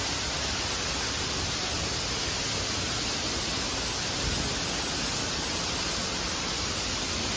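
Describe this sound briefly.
Steady, even rushing of falling water.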